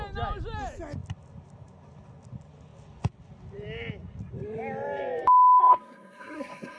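A loud, steady, single-pitched censor bleep about half a second long, a little past the middle, replacing a spoken word; the voices run right up to it. Earlier there is one sharp knock.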